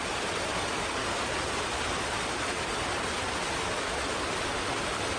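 Steady rushing of a mountain creek over rocks, an even hiss with no change in level.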